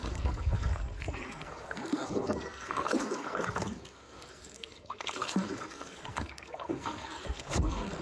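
Double-bladed kayak paddle working the river water in alternating strokes, with splashing and dripping from the blades; a few sharper splashes stand out along the way.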